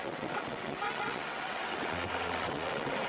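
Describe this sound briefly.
Steady road and engine noise heard from inside a moving vehicle.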